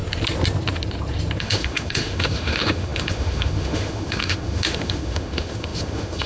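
Irregular clicks and small knocks of a phone camera being handled and set in a flimsy holder, close to the microphone.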